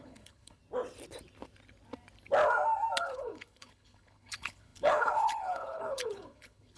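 A dog whining and howling in two long cries, each about a second long and falling in pitch, with a sharp click at the very start and a lighter knock about a second in.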